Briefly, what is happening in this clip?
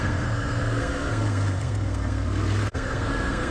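Suzuki DR650's single-cylinder four-stroke engine running while the bike is ridden, its sound shifting in strength and breaking off abruptly a few times.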